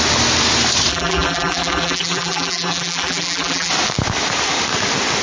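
Steady rush of flowing stream water, with a few brief knocks about two-thirds of the way through.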